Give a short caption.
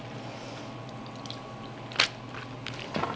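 Wet yuba (tofu skin) sheets being lifted and handled over a glass bowl of marinade, liquid dripping and squishing back into the bowl. Small scattered clicks throughout.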